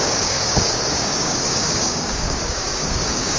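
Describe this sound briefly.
Whitewater rapids rushing around an open canoe running through them, with wind buffeting the microphone.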